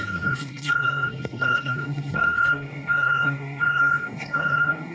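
Garbage truck's reverse alarm beeping steadily, about one and a half beeps a second, over the low running of its natural-gas engine; the beeping stops near the end.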